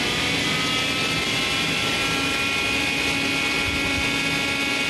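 Steady electric machine whine in several high tones over a low hum, the tones rising slightly in pitch during the first couple of seconds and then holding level.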